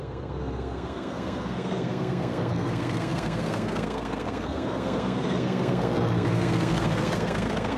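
Four-engine propeller transport plane flying past, its piston engines droning and building to their loudest about two-thirds of the way in, then easing off as it moves away, the pitch sliding as it passes.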